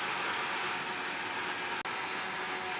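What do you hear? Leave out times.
Screwdriver levering and scraping at rusted exhaust bolts, with short high squeaks of metal on metal and a few clicks.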